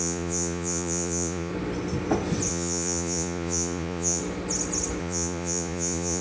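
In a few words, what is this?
chirping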